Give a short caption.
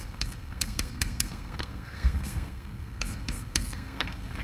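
Chalk writing on a blackboard: a faint run of irregular taps and scratches as a diagram is drawn.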